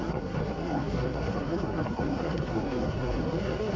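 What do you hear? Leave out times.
Delivery motorcycle's engine running steadily at riding speed, with wind noise on the microphone.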